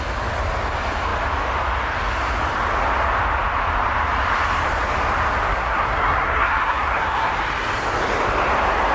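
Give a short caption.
Four turbofan engines of an Airbus A340 airliner running loud as it rolls along the runway: a steady jet noise over a deep rumble.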